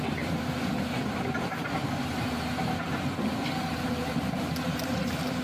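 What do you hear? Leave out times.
A vehicle engine running steadily with a low, even hum, like a heavy truck's engine, under toy construction-vehicle play.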